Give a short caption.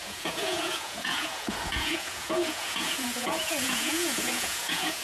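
Metal spatula scraping and knocking against a large aluminium wok, stirring spice paste that is frying and sizzling. The knocks come irregularly over a steady sizzle.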